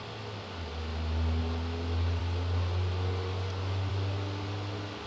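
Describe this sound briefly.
Steady mechanical hum with several constant whirring tones.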